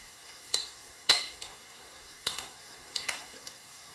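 Metal spoon clinking against a ceramic bowl while stirring a chunky salad: about six sharp taps at uneven intervals, the loudest just over a second in.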